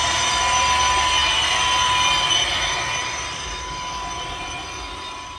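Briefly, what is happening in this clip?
Model train of red double-deck coaches running past on a layout.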